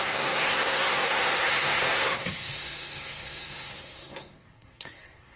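Water from a pull-down kitchen faucet sprayer running into a stainless steel sink. It drops in level about two seconds in and dies away a couple of seconds later as the tap is shut, followed by a single sharp click.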